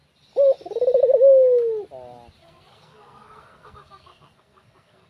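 Puter (Barbary dove) giving one cooing call about half a second in: a short opening note, then a warbling rolled coo that slides down in pitch, ending in a brief lower note.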